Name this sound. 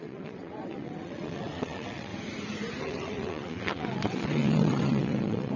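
vehicle engine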